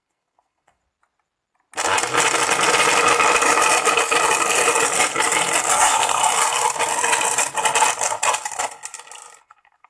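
Panasonic blender motor running loud with water in the jar. It starts abruptly about one and a half seconds in, runs for about seven and a half seconds and then cuts off, trailing away. The noise is what the repairer traces to a loose, wobbling bushing in the blade assembly.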